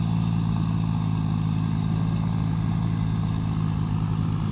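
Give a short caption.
John Deere farm tractor's diesel engine running steadily while it tills a wet field.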